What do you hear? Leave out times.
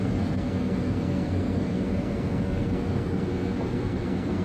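Vertical milling machine running, its face mill cutting a metal workpiece.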